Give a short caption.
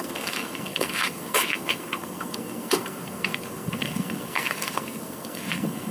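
Keyless-entry keypad latch and metal entry door of a trailer's living quarters being unlatched and swung open.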